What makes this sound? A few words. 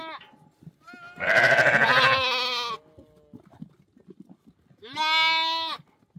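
goat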